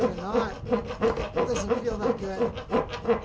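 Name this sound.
handsaw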